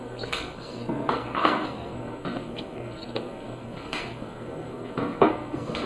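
Scattered light clicks and taps of small vitamin E softgel capsules being handled and dropped into a plastic Vitamix blender jar, the two loudest near the end, over a steady low hum.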